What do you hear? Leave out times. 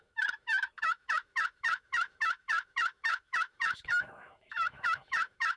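Turkey calling.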